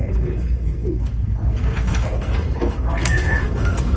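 Steady low room hum with faint rustles and small clicks of hymnbook pages being turned to the announced hymn, and a brief thin squeak about three seconds in.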